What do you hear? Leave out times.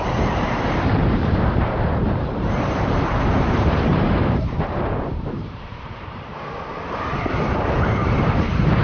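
KTM Freeride electric dirt bike being ridden hard around a dirt track.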